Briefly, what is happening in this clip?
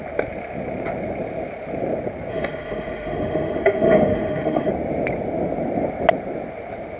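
Rustling and rubbing of rope and climbing gear against a helmet-mounted camera as a climber works across a rope element of a high ropes course, with a handful of sharp clicks and knocks.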